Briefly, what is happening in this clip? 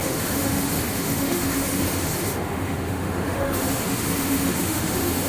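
Steady machinery noise on a workshop floor: a constant low hum under a hiss.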